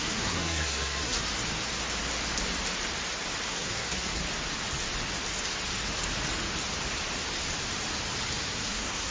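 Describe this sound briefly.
Heavy rain falling steadily.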